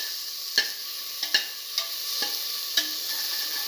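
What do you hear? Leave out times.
Shallots, garlic and tomato pieces sizzling in hot oil in a stainless steel pan, with a metal slotted spoon scraping and clicking against the pan as they are stirred; the clicks come rapidly and irregularly over a steady sizzle.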